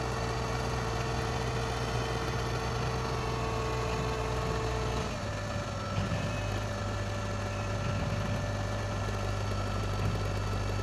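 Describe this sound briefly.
Diesel tractor engine running under load.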